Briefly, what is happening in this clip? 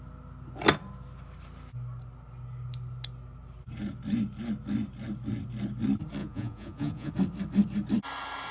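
Workshop sounds in sequence. First, quick rhythmic strokes of a hand tool working a PVC pipe spool clamped in a bench vise.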